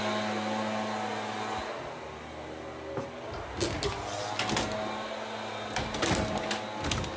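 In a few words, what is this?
motor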